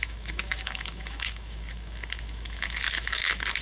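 Foil wrapper of a trading-card pack being torn open and crinkled by hand: scattered faint crackles, then a louder burst of tearing and crinkling about three seconds in.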